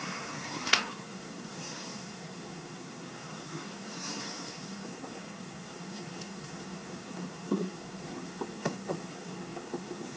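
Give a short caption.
Irregular small clicks, taps and knocks with some rustling: hands working on electrical wiring and fittings at a wall.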